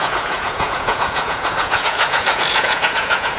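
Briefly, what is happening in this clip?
Ol49-class steam locomotive pulling away with a passenger train, its exhaust beating in a quick, even rhythm. The sound slowly fades as the train draws off.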